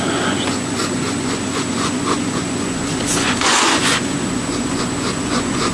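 Ink pen scratching on paper in short, irregular shading strokes, with one louder swish across the paper about three and a half seconds in.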